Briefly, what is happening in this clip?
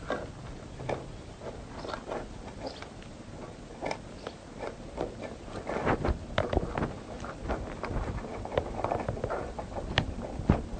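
Five-week-old Irish setter puppies eating together from a bowl.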